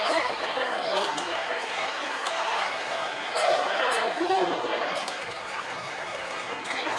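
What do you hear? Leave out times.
Basketball dribbled on a hardwood court in an arena, a string of short bounces, with voices calling in the background.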